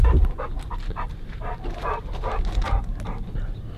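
A dog panting in quick, irregular breaths.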